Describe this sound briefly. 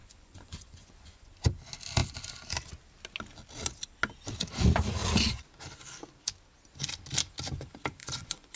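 Hand wood-carving gouge and chisel cutting into a wooden block: a run of short scraping cuts and snapping chips.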